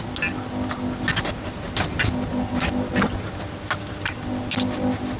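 Light clicks and taps of small hand tools and parts being handled, about a dozen irregular sharp ticks with the loudest just after the start and two more a little before the end, over a faint steady hum.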